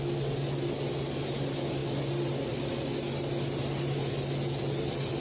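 Compressed-air paint spray gun hissing steadily as it sprays primer, over a steady low hum.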